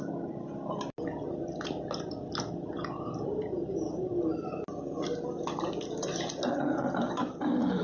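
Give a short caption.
Wet tomato chunks handled by hand in water and dropped into a steel mixer jar: drips, squelches and splashes with sharp clicks.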